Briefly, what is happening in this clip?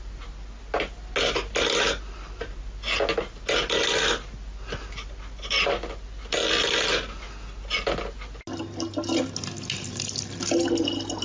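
Short, irregular scraping and clattering bursts from stainless steel bowls on a wooden floor.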